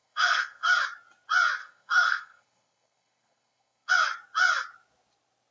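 A crow cawing six times off-camera: four harsh caws in quick succession, a pause of about a second and a half, then two more.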